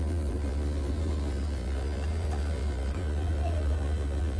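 Loud, steady low hum of a self-service soft-drink dispenser's machinery running.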